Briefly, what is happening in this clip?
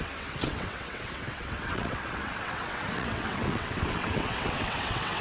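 Wind buffeting the microphone and footsteps on icy slush.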